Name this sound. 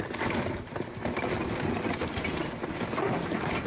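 charcoal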